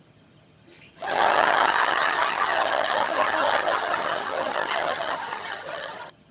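Canned audience laughter, a sitcom laugh track, starting about a second in and cutting off abruptly a little before the end.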